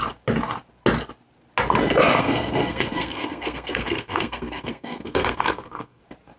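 A mixing utensil stirring body wash and salt in a bowl, making irregular scraping and clicking sounds against the bowl.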